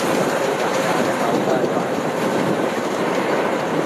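Kubota rice combine harvester running steadily while cutting and threshing wet rice, a continuous clattering mechanical din of engine and threshing works.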